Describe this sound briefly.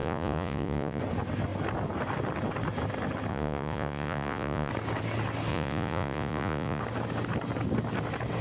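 Bajaj Pulsar LS135's single-cylinder engine running steadily at highway cruising speed, about 85 km/h, under a constant rush of wind on the microphone.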